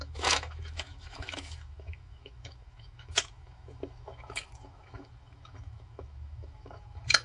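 A person chewing a bite of a dense, chewy protein bar topped with biscuit pieces: scattered soft chewing clicks and small crunches, the loudest about half a second in.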